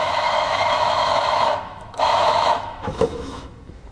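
ECM C-Manuale 54 flat-burr coffee grinder's motor running as it grinds beans, stopping about one and a half seconds in, then a second short burst, followed by a few light knocks. The grinder has just been set one step finer, and this grinding purges the old grounds held in its dead space.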